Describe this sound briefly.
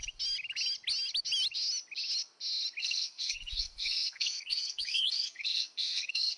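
Ruby-throated bulbul (kutilang emas) giving a dense, unbroken stream of rapid, shrill distress calls of the kind a bulbul makes when pinned or held, a recording used as a lure for small birds. There are a few faint low thumps under the calls.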